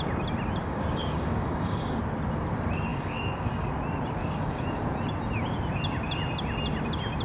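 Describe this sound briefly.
Spring dawn chorus of songbirds: many short high chirps and trills from several birds throughout, over a steady rumble of distant early-morning city traffic.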